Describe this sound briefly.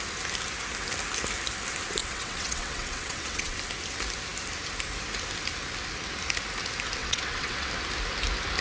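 Small waves washing onto a sandy shore.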